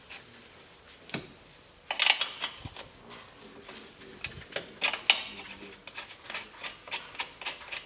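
Metal clinks and knocks of a front suspension ball joint and its fastener being fitted to the steering knuckle by hand, with the loudest knocks about 1.5, 2.5 and 5.5 seconds in. Then comes a run of light, evenly spaced clicks.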